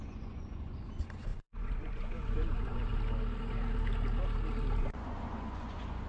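Narrowboat's engine running steadily as the boat cruises along the canal: a low hum over water and wind noise. The sound breaks off for an instant about one and a half seconds in, and steps down to a quieter level just after five seconds.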